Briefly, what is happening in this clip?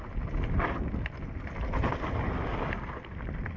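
Mountain bike descending a rocky trail: wind rushing over the microphone, tyres rolling over loose stones, and the bike rattling in sharp scattered clicks.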